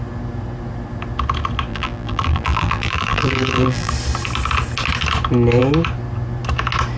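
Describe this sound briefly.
Typing on a computer keyboard: key clicks in irregular runs and pauses, over a steady low hum.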